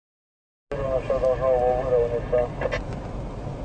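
Silent for about the first second, then a voice, its words unclear, over a steady low rumble inside a car.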